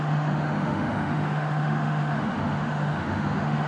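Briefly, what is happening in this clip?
Diesel passenger railcar running at a distance as it creeps toward the platform, a steady low engine hum.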